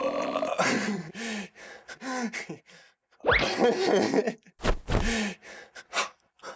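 A man groaning, grunting and gasping with strain in short bursts, broken by brief silences.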